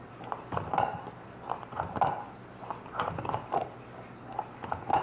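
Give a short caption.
A dog gnawing a hard chew: irregular crunching clicks and knocks as the chew strikes a metal floor tray, some of them ringing briefly.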